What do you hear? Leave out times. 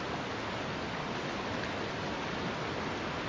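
Steady rush of a fast, shallow river running over rocks and riffles.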